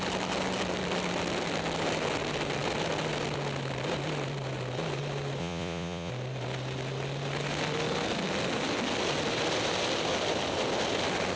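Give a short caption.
Caterham SP/300.R race car's engine heard from the cockpit at speed on track, with heavy wind and road noise. The engine pitch holds fairly steady with small steps.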